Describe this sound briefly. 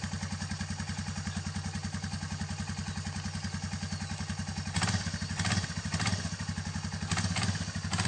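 Yamaha Bruin ATV's single-cylinder four-stroke engine running steadily at idle, with short louder bursts of noise in clusters.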